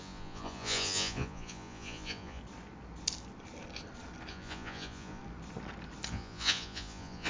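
Close-up eating sounds: a mouthful of chicken biryani being chewed, then a few sharp crunches as a raw green chilli is bitten.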